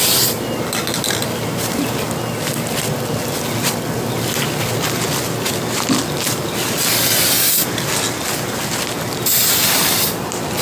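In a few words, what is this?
spray can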